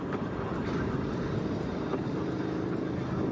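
Volk's Electric Railway car running along the track: wheels rumbling on the rails, joined about one and a half seconds in by a steady hum from the car's electric drive.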